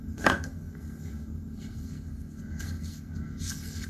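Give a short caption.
Sheet of paper being handled and turned.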